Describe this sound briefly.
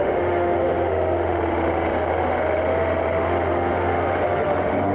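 UAZ-469 jeep's engine revving hard under load as it climbs a steep ravine bank on a winch cable.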